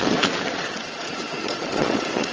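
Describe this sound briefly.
Alco RS11 diesel locomotive running, its sound mixed with wind gusting on the microphone and rain, rising and falling in uneven swells.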